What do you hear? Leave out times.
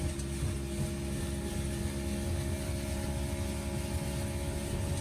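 Car engine and road noise heard from inside a moving car: a steady engine drone under a loud hiss.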